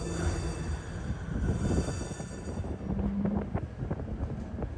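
Historic electric streetcar heard from inside the car while it runs. A high wheel squeal fades out about three seconds in, leaving the rattle and clicking of the car over a low hum.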